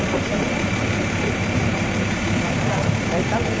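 Fire truck engine idling with a steady, even running noise and a thin high whine, with voices faintly over it.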